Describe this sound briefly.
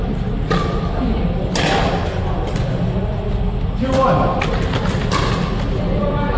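Pickleball play: sharp pops of paddles striking the hollow plastic ball and the ball bouncing on a hard gym floor, coming at irregular intervals throughout, echoing in a large gymnasium, over background chatter.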